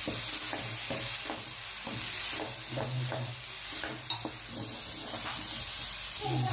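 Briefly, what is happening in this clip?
Food sizzling as it fries in a hot pan, stirred with a utensil that scrapes and clicks against the pan. The high hiss is steady, with the stirring strokes coming irregularly throughout.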